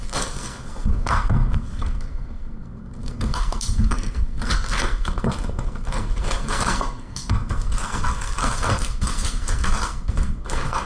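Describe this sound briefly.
Upper Deck hockey card packs being torn open by hand: wrappers ripping and crinkling in irregular bursts, with clicks and rustles as the cards are handled, and a few short lulls.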